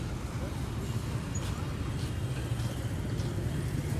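Steady low hum of vehicle engines and road traffic, with faint voices in the background and a brief low thump at the very start.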